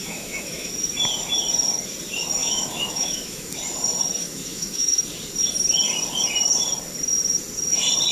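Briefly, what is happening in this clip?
A steady high-pitched insect drone from crickets or cicadas.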